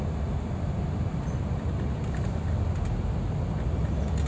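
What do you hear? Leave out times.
Transit bus engine running with road and tyre noise, heard from inside the passenger cabin while the bus drives along.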